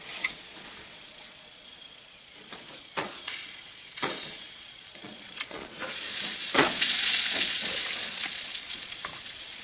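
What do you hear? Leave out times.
Beef steaks sizzling on a gas grill.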